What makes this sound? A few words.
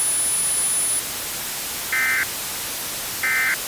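EAS tones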